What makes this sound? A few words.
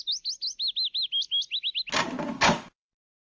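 bird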